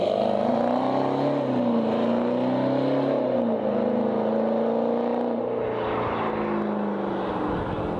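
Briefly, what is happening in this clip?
Mercedes-Benz ML420 CDI's 4.0 V8 diesel (OM629) through a straight-piped exhaust with X-pipe, its catalysts, DPF and muffler deleted, accelerating hard with the engine note rising and falling through the gears.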